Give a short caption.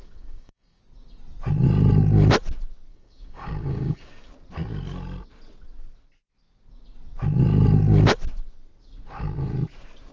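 Tiger roaring over and over.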